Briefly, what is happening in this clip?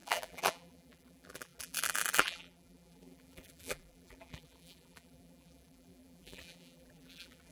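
Clear plastic clamshell pack being handled and prised open by hand.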